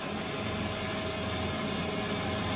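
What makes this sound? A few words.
band saw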